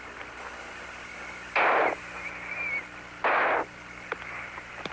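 Two short bursts of radio static, about a second and a half apart, on the Apollo 17 air-to-ground voice loop, over a steady low hum. A few faint clicks follow near the end.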